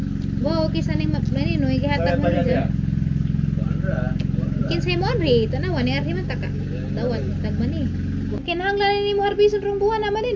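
People talking, over the steady low hum of an engine running, which changes about eight and a half seconds in.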